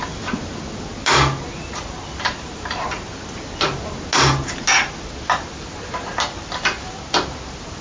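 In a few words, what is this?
hammer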